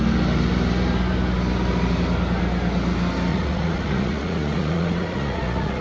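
John Deere 5310 tractor diesel engine running steadily, a low, even engine note.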